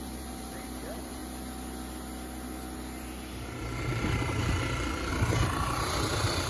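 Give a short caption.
Dirt bike engine running steadily.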